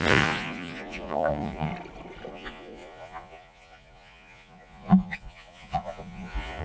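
Splash as the camera breaks the surface of a swimming pool, then muffled underwater bubbling and churning water, with scattered clicks and knocks, one sharper knock about five seconds in.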